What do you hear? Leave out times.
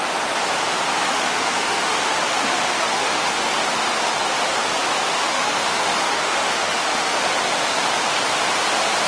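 Steady rushing of a waterfall: an unbroken, even hiss of falling water that holds the same level throughout.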